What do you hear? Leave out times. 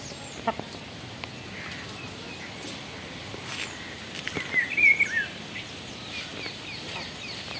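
A small flock of chickens foraging, with soft clucks and short chirpy calls scattered throughout. There are also a few sharp clicks.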